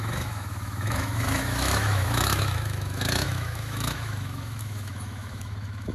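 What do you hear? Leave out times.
Yamaha Kodiak ATV's single-cylinder engine running and revving as it turns tight donuts, with tyres scraping and churning through snow and leaf litter.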